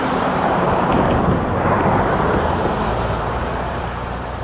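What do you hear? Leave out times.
Distant EMD GP38-2 diesel locomotive approaching, its two-stroke V16 engine a faint low drone that shifts pitch in steps.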